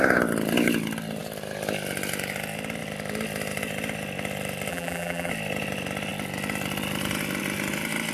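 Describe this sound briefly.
Chainsaw held at full throttle.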